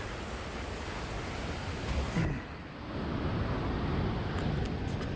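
Steady rushing of ocean surf mixed with wind on the microphone, growing louder about three seconds in.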